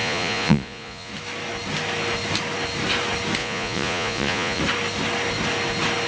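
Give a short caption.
Numatic Henry Turbo cylinder vacuum cleaner running, a steady motor whine over the rush of suction as the hose tool works the carpet edge. Scattered knocks sound throughout.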